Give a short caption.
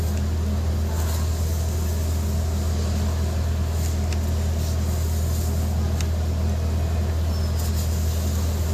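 A steady low background hum, unchanging throughout, with a few faint scattered ticks.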